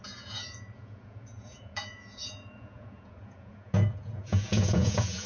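A few light, ringing clinks, like glass tapping. About three and a half seconds in, a sudden louder rushing noise begins and continues.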